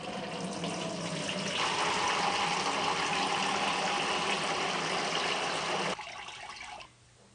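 Liquid poured from a pan through a cloth-lined metal colander into a plastic fermenting bucket, splashing steadily. The cooled kidney bean and raisin must is being decanted for fermenting. The pour gets louder about one and a half seconds in and stops about five and a half seconds in.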